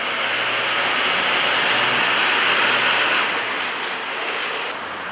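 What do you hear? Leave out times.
A passing vehicle in city traffic.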